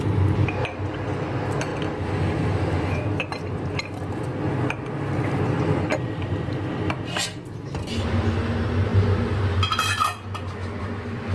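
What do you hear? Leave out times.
Kitchen clatter.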